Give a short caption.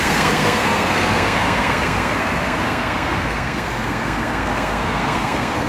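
Road traffic on a wet city road: vehicles passing with tyre hiss and engine rumble.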